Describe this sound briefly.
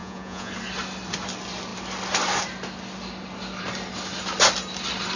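A tall cardboard shipping box being tipped and walked through a doorway: cardboard scraping and bumping against the door frame and floor.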